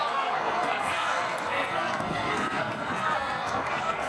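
Overlapping, indistinct shouts and calls of young players and sideline spectators at a youth football match, over a steady outdoor background.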